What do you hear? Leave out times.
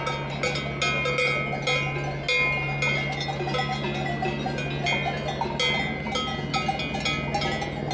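Bells on grazing livestock clanking irregularly, many overlapping strikes that ring briefly, over a steady low hum.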